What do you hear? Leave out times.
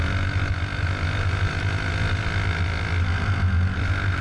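Racing kart engine running hard, heard from the driver's seat.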